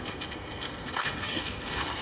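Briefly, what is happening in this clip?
Small scissors snipping through printed craft paper in a few short, sharp cuts.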